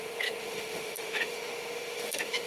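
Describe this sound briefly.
Fine-tip paint applicator working on a wooden earring blank: scattered small clicks and a few short squeaky scratches over a faint steady hum.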